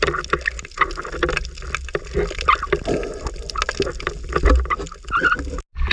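Sea water splashing and slapping against a small boat, with scattered knocks on the hull and wind rumbling on the microphone. The sound drops out for a moment near the end.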